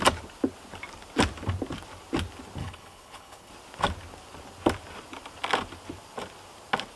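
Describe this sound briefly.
A wooden pole knocking against the logs of a log cabin wall: about fifteen sharp, irregular knocks over the stretch, some with a dull thump under them.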